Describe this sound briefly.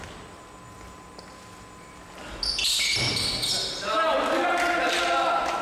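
Basketball game on a wooden gym court, echoing in the hall: the ball bouncing, with players calling out.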